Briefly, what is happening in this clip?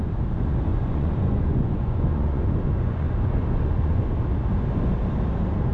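Steady road noise of a car cruising on an expressway: low tyre rumble and running noise.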